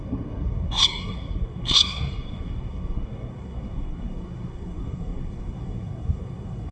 City Owl
Tawny Owl (Strix aluco)
Zoom H2 recorder, internal mics.
The Hague, The Netherlands, 21 June 2009